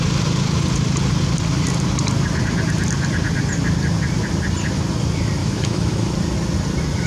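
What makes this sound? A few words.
traffic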